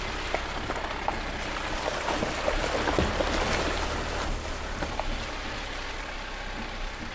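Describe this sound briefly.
Camper van tyres crunching slowly over a rough gravel and dirt forest track, over a steady low engine rumble, with a few sharp knocks from the rough surface.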